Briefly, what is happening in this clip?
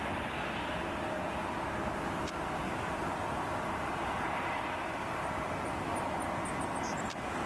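Airbus A319 jet engines running, a loud, steady rushing noise that holds level throughout with a faint steady hum underneath.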